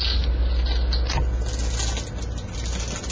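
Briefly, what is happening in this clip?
Rubbing and scraping noise from a webcam being handled and repositioned, picked up by its own microphone.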